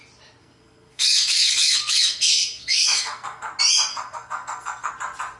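Black-capped conure (rock conure) calling: a run of loud, harsh calls starting about a second in, then a quicker string of shorter repeated calls, about six a second, fading toward the end.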